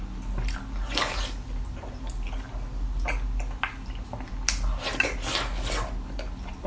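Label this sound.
eating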